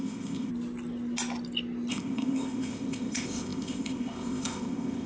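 Close-up chewing and mouth sounds of a person eating rice and poke, with two sharp clicks about a second and a half and three seconds in, over a steady low hum.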